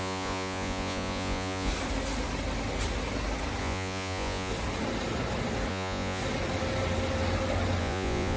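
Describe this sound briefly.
Bus engine running with road traffic noise; a steady low rumble that swells a few times.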